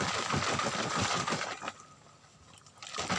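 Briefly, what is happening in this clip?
Gas hissing out from under the loosened cap of a plastic jerrycan of fermenting liquid goat-manure fertilizer, with a thin whistling edge and a few short breaks.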